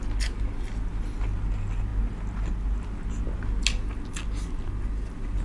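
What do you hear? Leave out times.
Close-miked wet chewing, lip smacks and small mouth clicks of two people eating soft pork blood stew (dinuguan) with rice by hand. A steady low hum runs underneath.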